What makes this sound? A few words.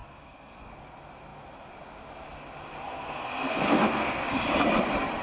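tram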